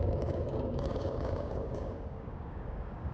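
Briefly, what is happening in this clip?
Wind noise on the microphone of a camera riding on a moving bicycle, over city street traffic.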